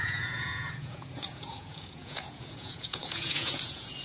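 A hen clucking in the first second, then crackling and rustling of turnip leaves with a few sharp snaps as a red turnip is pulled out of the soil by hand.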